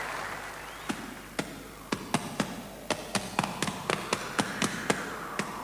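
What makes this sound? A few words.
taps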